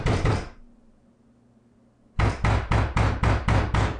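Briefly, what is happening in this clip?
Knocking on a door.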